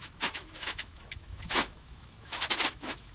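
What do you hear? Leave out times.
A cat crunching dry kibble from a plate.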